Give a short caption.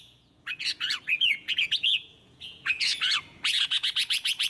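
Red-whiskered bulbul singing: short, bright warbled phrases separated by brief pauses.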